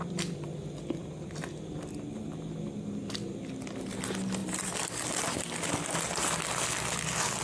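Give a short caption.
Close-miked eating of a burger: bites and steady chewing with many small wet mouth clicks.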